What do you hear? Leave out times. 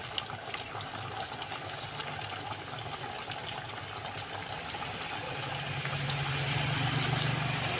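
Pork-rib curry simmering in an aluminium pot on a gas stove: a steady bubbling hiss with scattered small pops.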